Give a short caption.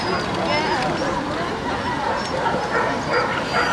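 Indistinct chatter of people around an outdoor show ring, with dogs barking now and then.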